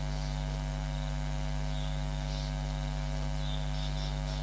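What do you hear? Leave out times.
Steady electrical mains hum with a ladder of buzzing overtones, over faint, scattered high chirps from small creatures at dusk.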